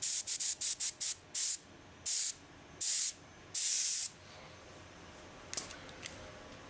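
Compressed-air paint spray gun triggered in about ten short hissing bursts, the last few longer, up to about half a second, ending about halfway through. It is dusting blending solvent over the edge of fresh clearcoat with the fluid feed turned almost off. A steady background hum runs underneath.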